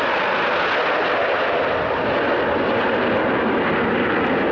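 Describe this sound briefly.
Formation of Aermacchi MB-339 jet trainers flying overhead, their Rolls-Royce Viper turbojets making a steady, loud rushing jet noise.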